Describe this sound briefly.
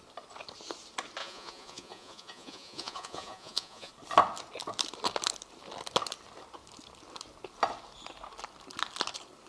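Cooked lobster shell being cracked and pulled apart by gloved hands: a scatter of sharp cracks and crunches.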